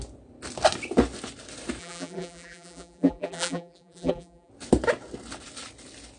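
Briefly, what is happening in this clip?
Adhesive packing tape being pulled and torn off the roll and pressed onto a small clear plastic bag, with plastic crinkling: a series of short, irregular rips and rustles.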